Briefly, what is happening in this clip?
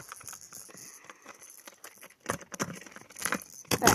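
Irregular clicks, scrapes and rattles of hard plastic and metal: a lure's treble hook caught in a clear plastic tackle box being worked loose by hand.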